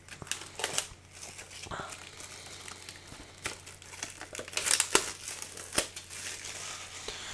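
Plastic shrink-wrap being picked open and peeled off a steelbook case, crinkling and tearing in irregular crackles, loudest about four and a half seconds in.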